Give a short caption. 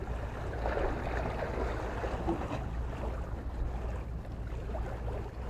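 Wind buffeting the microphone as a steady low rumble, over water lapping against jetty rocks.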